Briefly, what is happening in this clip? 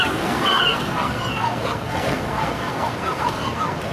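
A flock of birds calling: many short, overlapping calls that rise and fall in pitch, over a steady hiss.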